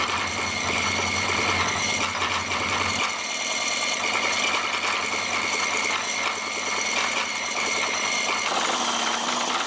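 Toyan V8 petrol model engine being spun over by its electric starter: a steady fast mechanical clatter with a whine, starting about half a second in. It is cranking over without running, as the builder cannot get it to start.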